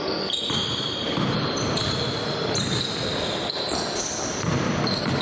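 Basketball play on a court: sneakers squeak repeatedly on the floor in short high-pitched squeals, and the ball bounces.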